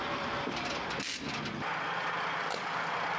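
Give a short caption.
Railway train wheels rolling slowly along the rail, crushing small objects with scattered sharp cracks and pops.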